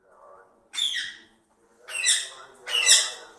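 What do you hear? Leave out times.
Caged parrot calling.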